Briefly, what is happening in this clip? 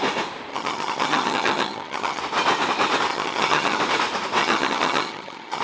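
Freight cars rolling across a railroad diamond crossing, their wheels pounding over the crossing with a steady, rhythmic clatter of loud clacks under a continuous rumble of rolling wheels.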